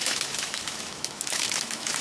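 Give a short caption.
Dry dead plant stalks rustling, crackling and snapping as someone pushes through a dense tangle of them. It comes in several surges with scattered snaps.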